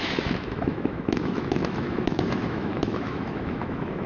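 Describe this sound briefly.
Fireworks going off all around.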